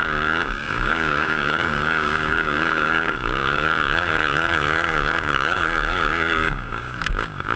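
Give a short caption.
Honda CRF450 single-cylinder four-stroke engine of a grass kart at race pace, heard onboard, its revs rising and falling continually through the corners.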